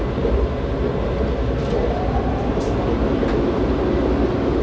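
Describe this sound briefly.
Passenger train heard from inside the carriage while running: a steady rumble of wheels on rails with a low drone underneath.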